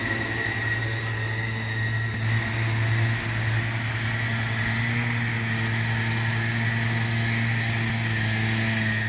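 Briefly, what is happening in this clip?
McCormick MTX135 tractor running steadily under load, driving a disc mower through tall grass, with a deep steady hum and a constant high whine over it.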